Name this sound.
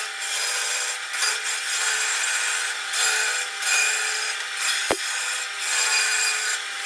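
band saw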